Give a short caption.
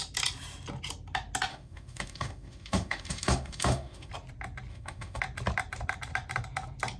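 Hard plastic parts of a Dyson BP01 fan impeller and motor housing clicking, scraping and rattling in the hands as they are twisted and prised apart. The small clicks come irregularly.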